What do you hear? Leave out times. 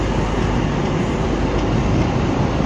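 Mark 3 coaches of an InterCity 125 high-speed train rolling past along the platform, a steady rumble of wheels on rail.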